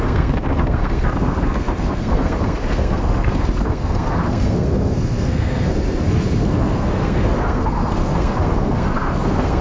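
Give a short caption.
Wind buffeting a GoPro's microphone during a fast downhill mountain bike descent, mixed with the tyres rumbling and chattering over the dirt trail and the bike rattling.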